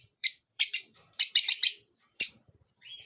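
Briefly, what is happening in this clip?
Caged lovebirds calling: shrill, sharp chirps in quick, uneven runs.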